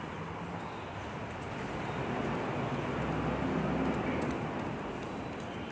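A diesel refuse truck's engine heard from a distance, a low hum over steady street noise, swelling about two and a half seconds in and then fading.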